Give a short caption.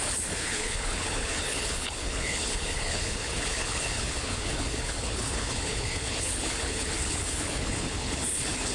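Double-stack intermodal train's loaded well cars rolling past close by: a steady noise of steel wheels on rail, with a few short high-pitched wheel squeals now and then.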